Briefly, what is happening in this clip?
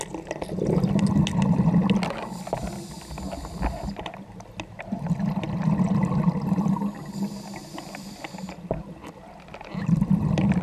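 Scuba diver breathing through a regulator underwater.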